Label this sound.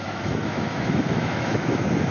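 tractor engine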